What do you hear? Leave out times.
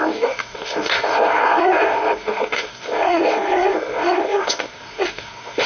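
Newborn rough collie puppies whimpering and squeaking while suckling.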